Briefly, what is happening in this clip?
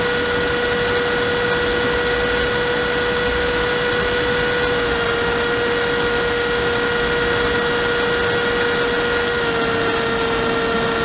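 Steady whine of an AXN Floater-Jet FPV plane's brushless electric motor and propeller, heard from its onboard camera.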